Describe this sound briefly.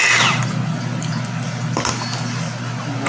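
Electric hand mixer whirring with a steady whine as its beaters whip cream in a stainless steel bowl.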